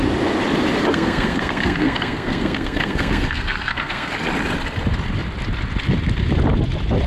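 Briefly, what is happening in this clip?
Mountain bike descending a wet, rocky trail and stony track: tyres running over loose stone, with a continual clatter of knocks and rattles from the bike. Wind buffets the microphone throughout.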